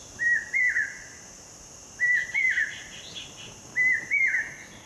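Asian koel calling: a clear two-note whistled call, the second note a little higher, repeated three times about every two seconds.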